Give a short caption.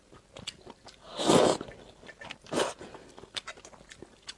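A person chewing and biting food close to a clip-on microphone: wet chewing and mouth clicks of noodles and braised offal, with a few louder, longer slurping sounds spread through.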